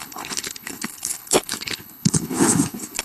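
Plastic packaging being worked open by hand, crackling and crinkling in a scatter of sharp clicks, with a longer rustle about two seconds in.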